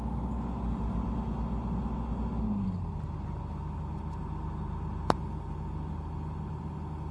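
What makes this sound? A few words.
excavator engine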